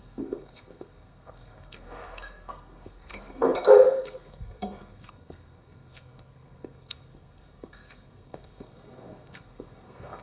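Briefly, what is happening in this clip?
Close-miked eating of fried rice: chewing and mouth clicks, with a metal spoon and fork clicking and scraping on a ceramic plate.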